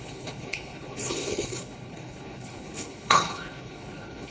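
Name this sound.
slurping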